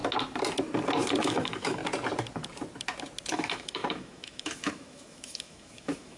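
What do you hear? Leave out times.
Plastic and glass cosmetic bottles and tubes clicking and clattering against each other and a clear acrylic makeup drawer as they are moved and slotted into place. The taps come quickly and irregularly.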